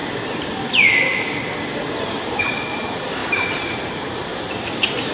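Steady high drone of insects. About half a second in, one loud call slides down in pitch and holds briefly, followed by a few short, high chirps spaced a second or so apart.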